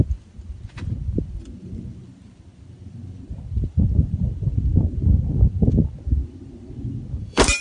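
A single Sig P320 pistol shot near the end, sharp and much the loudest thing, with a brief ring after it. Before the shot there is only low rumbling noise.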